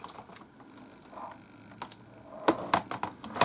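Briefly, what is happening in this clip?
Cherry G83-6105 membrane keyboard's plastic case and keycaps being handled, the keyboard lifted and set down on the desk.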